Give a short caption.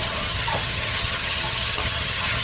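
Raw minced beef sizzling in hot oil in a frying pan as it is stirred with a wooden spatula, the early browning stage. The spatula scrapes and taps against the pan at irregular moments over a steady sizzle.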